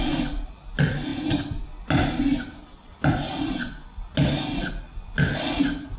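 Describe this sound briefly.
A knife being sharpened.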